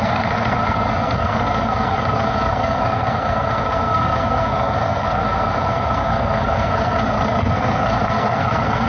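Heavy diesel engine idling steadily, with a thin steady whine over the rumble and a single knock about seven seconds in.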